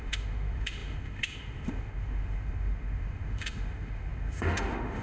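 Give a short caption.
Sharp metallic snips of pliers cutting the galvanized wire ends of hexagonal wire mesh on its rolling pipe.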